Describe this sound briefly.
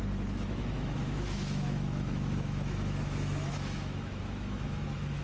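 Freshly built Honda K24/K20Z3 hybrid four-cylinder (K24A4 block, K20Z3 head) in a 2009 Civic Si, breathing through a Skunk2 header and 3-inch exhaust, on its first start-up.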